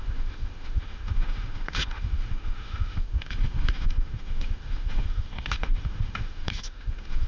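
Mountain bike rolling fast over a dirt singletrack: a steady low rumble of knobbly tyres on dirt and air buffeting the camera, with four sharp clacks of the bike rattling as it hits bumps.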